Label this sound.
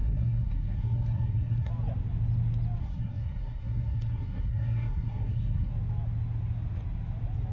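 cheering voices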